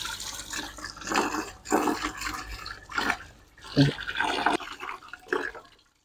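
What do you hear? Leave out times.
Water poured and splashing over a nickel-plated aluminium motorcycle footstep hanging over a rinse basin, in irregular bursts with short breaks: the plain-water rinse after nickel plating, before the chrome bath.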